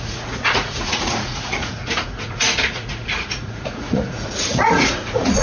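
A dog whimpering briefly near the end, with a few soft knocks and rustles before it over a steady low hum.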